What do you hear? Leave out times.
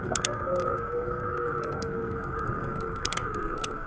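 Wood campfire crackling.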